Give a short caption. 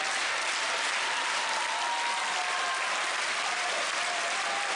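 A large theatre audience applauding steadily, a dense, even clapping that holds at one level, with a few short calls from the crowd over it.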